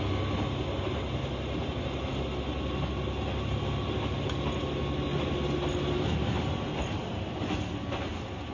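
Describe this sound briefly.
A JR West KiHa 120 diesel railcar running, heard from inside. The diesel engine drones steadily under the wheel and track noise.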